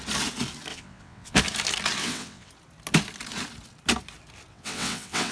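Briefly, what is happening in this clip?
Loose ice cubes clattering and crunching in a plastic cooler as a hand digs through them and shifts the fish, with several sharper knocks among the rattling.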